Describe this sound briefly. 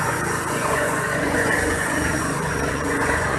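Small single-cylinder petrol engine running steadily, driving an organic-waste chopper as vegetable waste is fed in and shredded.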